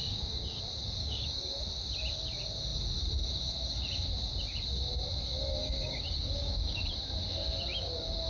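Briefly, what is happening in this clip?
Evening insect chorus: a steady high-pitched trill of crickets, with short faint chirps scattered through it and a low rumble underneath.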